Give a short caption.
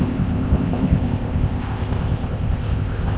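Dirt bike engine running under way, with wind rumble on the microphone.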